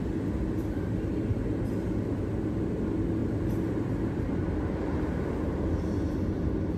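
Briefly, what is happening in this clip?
Steady low rumble of a car driving through a long road tunnel, heard from inside the cabin: road and engine noise.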